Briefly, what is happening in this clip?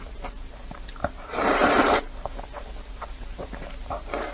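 A person slurping rice noodles in soup close to the microphone: about five loud slurps, with small wet clicks of chewing between them.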